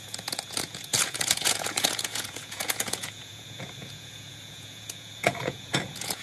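Irregular crackling and popping from food cooking in a covered pot on a lit gas burner, dense for about four seconds, then only a few scattered pops, over a steady low hum.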